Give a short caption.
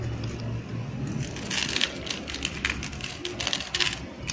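Fine namkeen (sev) sprinkled by hand onto a crisp fried papad, giving scattered light crackles and ticks.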